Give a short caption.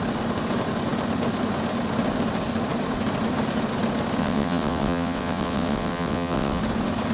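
Homemade bandsaw sawmill running steadily, its engine and band blade cutting through a log.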